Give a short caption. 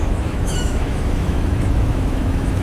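Wind rumbling on the microphone in gusts outdoors.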